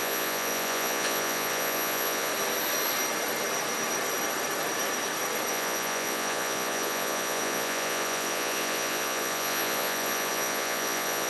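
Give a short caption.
Steady machine noise from a Yaskawa Motoman welding robot cell.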